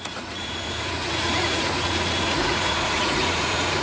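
OO gauge model steam locomotive (Hornby Terrier) running along the track with a coach, its motor and wheels making a steady hum that grows louder over the first second or so, then holds. Two sharp clicks come right at the start.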